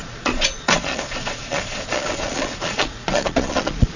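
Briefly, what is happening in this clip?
Palette knife scraping and tapping thick oil paint onto a stretched canvas with some pressure, laying in rough rock texture. An irregular rasping with scattered sharp taps throughout.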